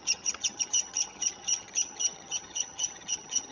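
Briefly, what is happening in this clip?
Eurasian three-toed woodpecker nestlings begging for food from inside the nest hole: a rapid, unbroken stream of high calls.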